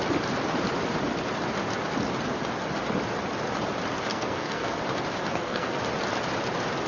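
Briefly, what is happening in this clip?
Steady rain falling.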